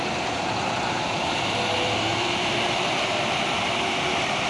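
Diesel engine of a double-decker coach running steadily as the bus moves slowly off, a continuous low hum with a faint steady whine on top.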